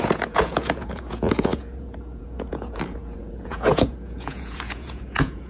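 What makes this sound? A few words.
aluminium foil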